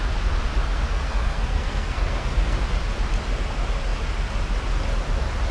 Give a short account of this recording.
walk around boundary stone at the location between Italy and Slovenija, winds through poplar grove and sea waves softly flow together ... borders ”that are not” ...